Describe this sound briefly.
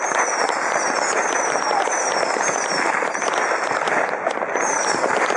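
Many fireworks and firecrackers going off across a city at once: a dense, continuous crackle of distant bangs and pops.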